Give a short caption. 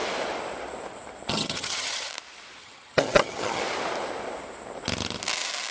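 A 500-gram, 42-shot fan-shaped firework cake firing.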